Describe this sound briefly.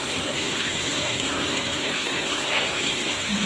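Vanjaram (seer fish) steaks shallow-frying in oil on a flat pan: a steady sizzle and crackle.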